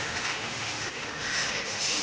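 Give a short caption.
Wire whisk mixing wet rice-flour batter in a stainless steel pot, its wires clicking and knocking irregularly against the pot.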